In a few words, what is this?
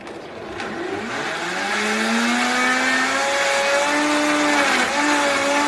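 blender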